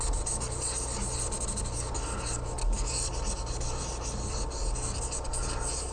Sound effects > Objects / House appliances
OBJWrite-Blue Snowball Microphone Permanent Marker, Writing Nicholas Judy TDC
A permanent marker writing.